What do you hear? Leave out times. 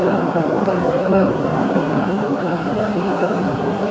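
MBTA Blue Line subway train running along its tracks, heard from inside the front car.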